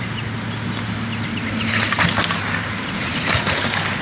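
Cyclocross bike tyres swishing through wet grass as the bike comes closer, rising to hissy swells from about two seconds in, over steady outdoor noise with a faint low hum.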